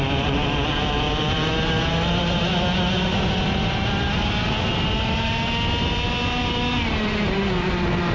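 IAME X30 125cc two-stroke kart engine under racing load. Its pitch dips at the start, climbs steadily for about seven seconds as the kart accelerates, then falls near the end as the kart slows.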